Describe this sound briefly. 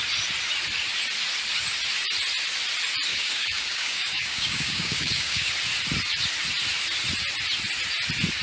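Wind over open water: a steady hiss, with irregular low gusts buffeting the microphone.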